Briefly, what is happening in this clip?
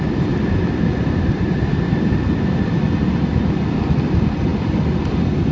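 Steady cabin noise of an Airbus A319 climbing after takeoff: engine and airflow rumble, heaviest in the low range, with a faint high whine over it.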